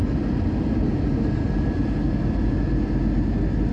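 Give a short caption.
Airliner cabin noise.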